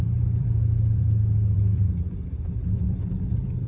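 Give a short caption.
BMW E39 540i's 4.4-litre V8 running through hollowed-out catalytic converters and deleted resonators: a steady, loud, low exhaust drone as the car is driven.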